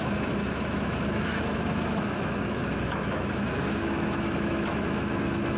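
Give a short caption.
Small excavator's engine running steadily as the boom and bucket dig.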